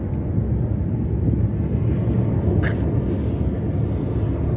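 Steady low wind noise buffeting the microphone, with two short hissing bursts, about three seconds in and near the end.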